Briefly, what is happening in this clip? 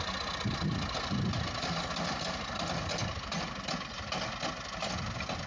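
Farm tractor's diesel engine running while it drives a front-mounted reaper cutting standing wheat.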